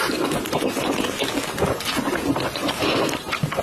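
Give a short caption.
Close-miked wet chewing and lip-smacking as a soft mochi cream cake is bitten and eaten, with many small sticky clicks and a few louder, longer wet mouth noises.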